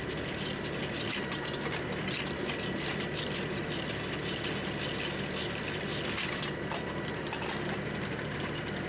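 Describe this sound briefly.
Tractor engine running steadily while it drives a three-point post-hole auger boring into hard, dry clay ground, with a thin steady whine and a few sharp clicks and cracks from the digging.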